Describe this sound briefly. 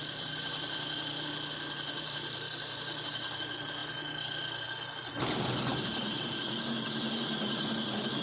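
Metal lathe turning a workpiece under a heavy cut.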